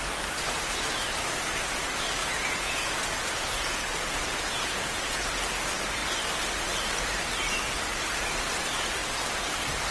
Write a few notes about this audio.
It was a rainy noon in April during the covid-19 lockdown. Recorded on a balcony towards the courtyard. Zoom H5 with X/Y-microphone